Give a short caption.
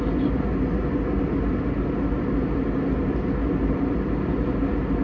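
Steady drone of an Airbus A320 in flight, the engines and rushing air heard inside the passenger cabin; it holds even throughout, with a low rumble and a strong mid hum.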